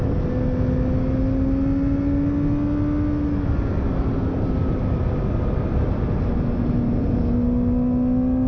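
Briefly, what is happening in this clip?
Honda CBR1000RR Fireblade's inline-four engine under way at speed.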